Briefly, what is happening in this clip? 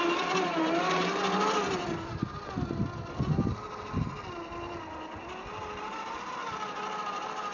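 A 1/10-scale RC crawler's electric motor and gearbox whining, the pitch rising and falling as the throttle is worked.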